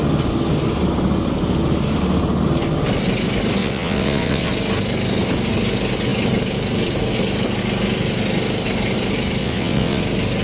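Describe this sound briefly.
Engine of a motorized outrigger boat running steadily under way, with a hiss of wind and water over it.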